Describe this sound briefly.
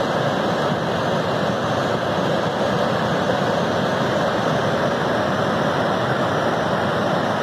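Steady rushing roar of a river in flood, muddy floodwater running fast and high.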